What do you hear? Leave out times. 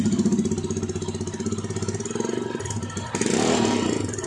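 Royal Enfield Himalayan's 411 cc single-cylinder engine idling through its stock silencer.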